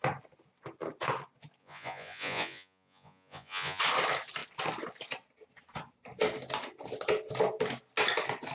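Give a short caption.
2017-18 Upper Deck Trilogy hockey card box being opened by hand and a foil card pack torn open.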